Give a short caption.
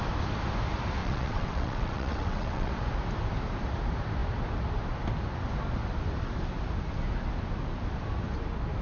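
Steady city street traffic noise, vehicles passing on rain-wet roads.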